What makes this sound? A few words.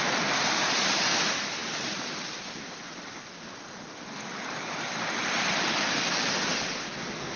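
ocean waves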